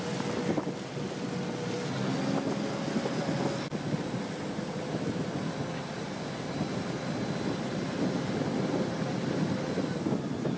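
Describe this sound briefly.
A river boat's engine running steadily, mixed with the rush of water and wind on the microphone.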